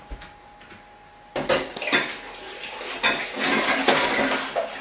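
Dishes and cutlery clattering as they are handled at a kitchen sink, starting about one and a half seconds in after a few faint clicks.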